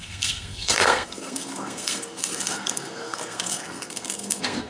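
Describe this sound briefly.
Hands handling a paper template and a thin metal fitting against a leather-covered scabbard: rubbing and paper rustling with scattered light clicks, and two louder stretches of rustling.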